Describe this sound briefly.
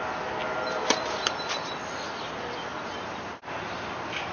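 Tennis ball struck by racquets and bouncing on a hard court.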